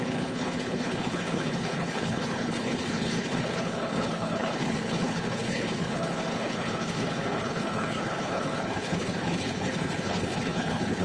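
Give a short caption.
The horn of a high-hood GP38-2 diesel locomotive, a Nathan P5 chime horn in poor health, sounds a series of long and short multi-tone blasts over the running engine and rolling train.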